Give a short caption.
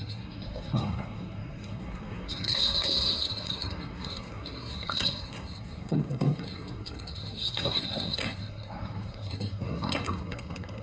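Plastic baby bottle and plastic juice jug being handled.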